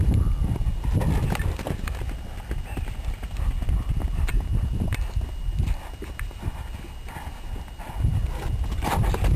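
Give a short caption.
Hoofbeats of a Paso Fino stallion running and bucking on sand: uneven dull thuds over a constant low rumble.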